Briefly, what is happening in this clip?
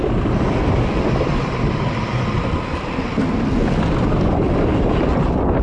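Wind rushing over the microphone on a fast mountain-bike descent of a dirt trail, with the rumble of the tyres and irregular knocks and rattles from the bike over bumps.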